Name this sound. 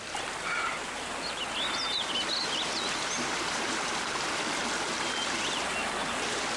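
stream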